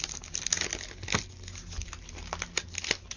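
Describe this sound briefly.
Hands opening a cardboard box of trading-card packs and handling the wrapped packs.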